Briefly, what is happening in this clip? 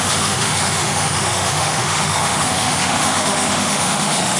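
Large engine idling steadily at an even, unchanging pitch.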